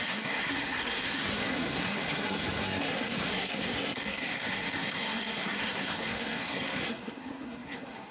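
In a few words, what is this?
bandsaw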